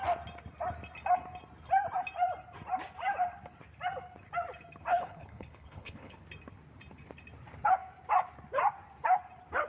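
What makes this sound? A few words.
dog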